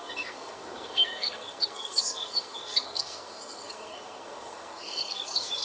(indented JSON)
{
  "title": "neoscenes: Volker's patio in spring",
  "date": "2008-04-25 15:09:00",
  "latitude": "50.92",
  "longitude": "7.18",
  "altitude": "159",
  "timezone": "Europe/Berlin"
}